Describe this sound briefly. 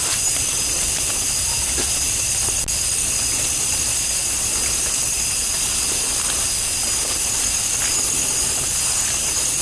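Steady chorus of night insects, several constant high-pitched trills layered together, with a few faint ticks and rustles from movement through the undergrowth.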